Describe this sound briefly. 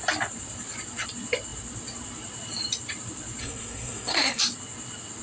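Metal hand tools and parts clinking now and then.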